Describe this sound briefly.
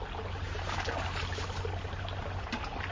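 Shallow rocky stream trickling, with scattered small splashes and knocks as hands feel through the water among the stones. A steady low hum runs underneath.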